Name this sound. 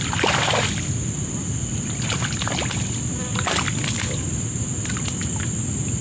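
water splashing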